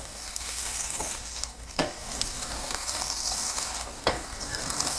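An omelette sizzling in a non-stick frying pan while a wooden spatula scrapes underneath it, loosening it from the pan bottom. A few sharper scrapes or knocks stand out, clearest about two seconds in and just after four seconds.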